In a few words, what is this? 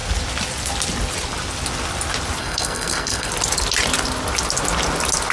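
dripping water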